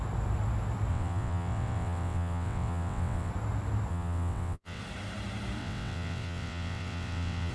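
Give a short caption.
Steady rushing of flowing river water over rocks, broken by a few abrupt cuts, with a low hum in the first part.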